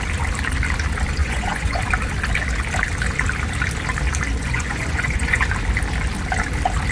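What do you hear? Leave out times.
Small mountain stream trickling steadily into a shallow rock pool, a faint, even rush of running water with small splashes.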